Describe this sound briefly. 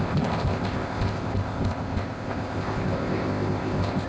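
ČD class 854 diesel railcar running at speed, heard from the cab: the steady hum of its diesel engine over the rumble of the wheels on the rails, with scattered sharp knocks as the wheels cross rail joints and points.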